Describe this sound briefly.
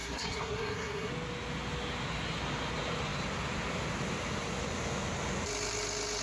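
Caterpillar excavator's diesel engine idling.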